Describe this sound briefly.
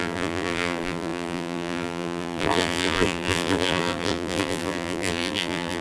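A clear plastic 4x6 inch badge holder and a paper insert handled by hand: the plastic crinkling as it is flexed open and the card rustling as it slides in.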